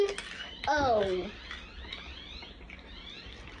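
A child's voice: two short, high-pitched exclamations in the first second and a half, the first rising and the second falling, then only faint background sound.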